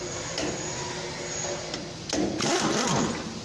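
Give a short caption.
Pneumatic wrench on an air hose tightening the socket-head bolts that clamp a stationary cutting blade.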